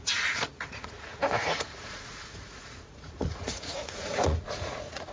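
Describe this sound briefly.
A picture book's paper page being turned: a few short rustles.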